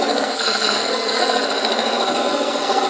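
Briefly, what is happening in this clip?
A 1/8-inch parting tool cutting into a small wooden piece spinning on a Nova wood lathe.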